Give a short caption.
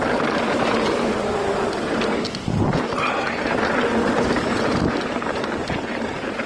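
Mountain bike rolling fast down a dry dirt and gravel trail: tyres on loose gravel and the bike rattling and knocking over the bumps.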